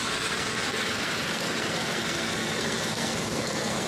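Wheel Horse garden tractor engine running steadily at low speed as the tractor drives slowly along a gravel lane.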